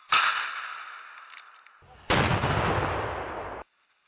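A sharp, loud bang from a blast-simulation charge about a third of a second in, dying away over about a second and a half. A second sudden burst of heavy noise follows about two seconds later and cuts off abruptly.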